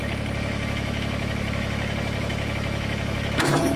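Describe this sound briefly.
Kubota BX compact tractor's three-cylinder diesel idling steadily.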